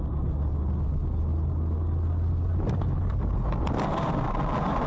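Dashcam audio from inside a car: a steady low road and engine drone, then a couple of sharp knocks about three and four seconds in as the car is struck in a collision, followed by louder rushing, scraping noise.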